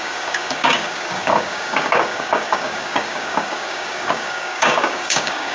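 Irregular sharp clicks and snips as pliers-type cutters trim the tails off plastic zip ties on a cable bundle, with small handling clicks. The sharpest snap comes about four and a half seconds in.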